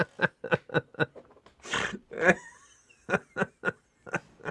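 Two men laughing hard, in short rapid breaths of about five a second that break off twice for a moment.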